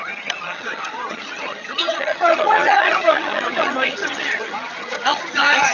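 Overlapping high-pitched children's voices calling and chattering on an outdoor field, with the odd adult shout; busiest a couple of seconds in.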